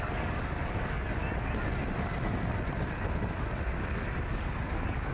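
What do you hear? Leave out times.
Steady low rumble of road and wind noise from a moving car in traffic.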